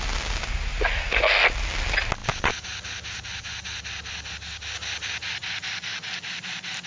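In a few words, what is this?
spirit box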